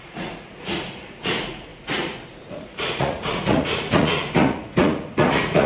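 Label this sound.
hammer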